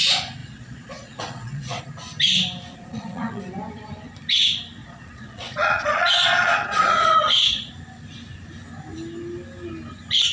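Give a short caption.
Outdoor birdsong.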